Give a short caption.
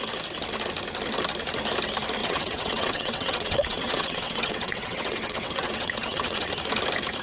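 A sewing machine running steadily with a fast, even clatter.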